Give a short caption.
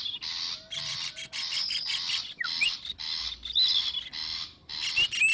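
Bird-trapping lure recording of small songbirds' noisy alarm and distress calls: dense, rapid, harsh chattering from several birds at once, with occasional short whistled notes and high thin trills.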